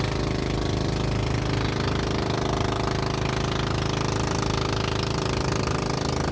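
An outrigger bangka's engine running steadily under way, a loud, rapid, even chugging.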